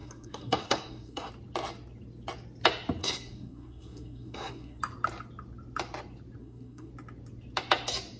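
A metal spoon scraping and clinking against a stainless steel bowl and glasses while spooning out thick strawberry purée: faint, irregular clicks and scrapes.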